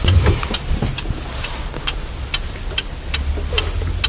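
Hazard-warning flasher in an Iveco lorry cab ticking steadily, about two clicks a second, over a low steady hum.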